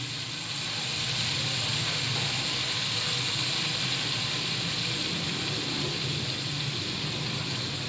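Mutton liver curry sizzling steadily in an aluminium karahi over a gas flame as the masala fries down.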